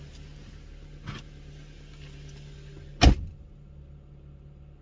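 A car door being shut hard about three seconds in, after a lighter knock of the door about a second in, over the steady low hum of the car's running engine.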